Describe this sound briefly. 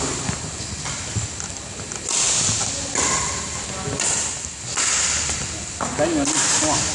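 Badminton racket swung hard through the air during shadow footwork.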